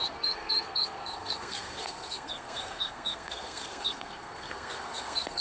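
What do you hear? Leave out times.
Ducklings peeping continuously.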